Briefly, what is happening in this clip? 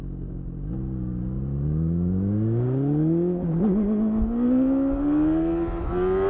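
BMW S1000RR inline-four engine through an Akrapovic exhaust, heard from the rider's seat.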